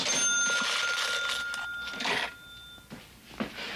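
A bell rings out with a clatter, its ring fading away over about two and a half seconds, followed by a single sharp knock.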